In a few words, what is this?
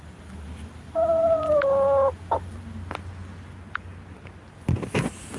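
chicken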